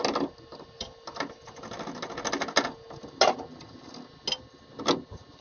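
Screwdriver turning out the small screws of the metal plate on a K40 CO2 laser cutter's head: scattered light metallic clicks and ticks, with a few sharper clicks in the second half.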